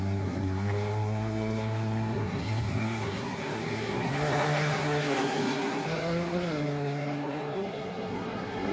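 Drag-race cars, a Pontiac Trans Am and a third-generation Camaro, running at the starting line, then launching about four seconds in. Their engine pitch rises sharply and then steps with each gear change as they accelerate away down the strip.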